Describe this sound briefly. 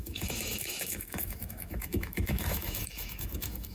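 Serrated knife scraping along the side of a small toau (blacktail snapper).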